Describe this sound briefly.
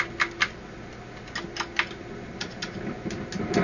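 PYE 39HC valve shortwave receiver's loudspeaker giving a steady hum and hiss broken by irregular sharp crackles and pops.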